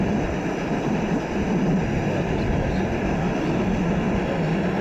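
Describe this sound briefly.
Four-season gas canister stove burner running steadily at full flame, heating a pot of water towards the boil.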